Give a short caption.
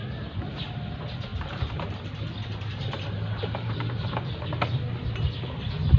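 Light clicks and taps of hands working a motorcycle's throttle cable and carburetor, with birds calling in the background.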